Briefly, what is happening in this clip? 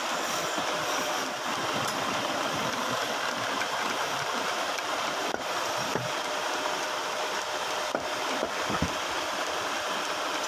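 Belt-driven wood lathe running while a hand-held chisel cuts into a spinning wooden blank, roughing it from square to round: a steady, loud scraping hiss of wood being turned.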